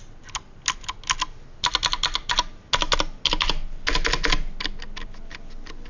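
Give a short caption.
Typing on an aluminium-cased iKBC MF108 mechanical keyboard with clicky Cherry MX Blue switches: fast runs of keystrokes broken by short pauses.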